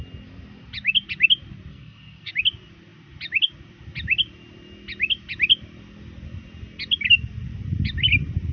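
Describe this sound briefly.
Sooty-headed bulbul (kutilang) calling without pause to challenge rivals.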